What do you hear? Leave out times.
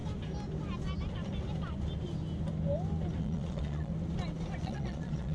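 Bus engine and road noise heard inside the passenger cabin, a steady low drone.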